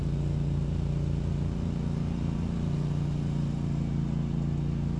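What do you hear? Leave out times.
Small gasoline engine of a piece of lawn equipment running steadily at a constant speed.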